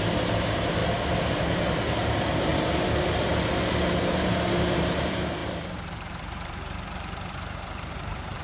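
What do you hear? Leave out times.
New Holland FX48 forage harvester running steadily under load, its engine and chopping header working through standing maize for silage.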